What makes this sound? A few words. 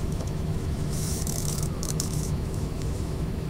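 paper rustling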